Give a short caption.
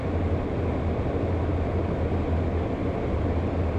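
Steady in-flight cockpit noise of a HondaJet: air rushing past the windscreen over a low, even drone from its twin turbofan engines.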